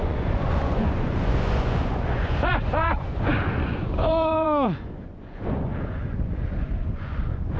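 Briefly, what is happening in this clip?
Wind noise on a ski camera's microphone mixed with skis hissing through deep powder on a fast run, a steady loud rush.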